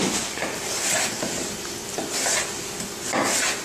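A few scattered knocks of a knife cutting cucumbers on a cutting board, the sharpest near the end.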